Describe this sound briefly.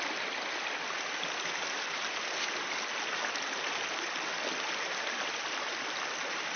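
Shallow creek water running over rocks, a steady rushing burble, with a few brief faint clicks along the way.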